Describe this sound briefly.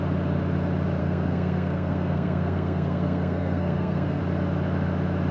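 Diesel multiple unit's engine idling with a steady hum.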